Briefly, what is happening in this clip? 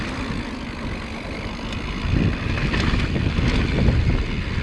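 Mountain bike descending a rough dirt singletrack at speed: knobby tyres rolling over dirt and rocks, with frequent rattles and knocks from the bike, and wind buffeting the microphone.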